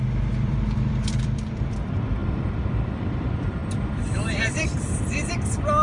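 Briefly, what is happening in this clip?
Steady low drone of a heavy truck's engine and road noise heard inside the cab while cruising on the highway.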